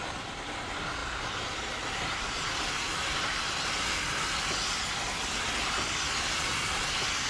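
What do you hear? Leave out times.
Water spraying from a hose nozzle onto the dirt-clogged condenser coil of an old Rheem outdoor air-conditioning unit, a steady hiss of spray.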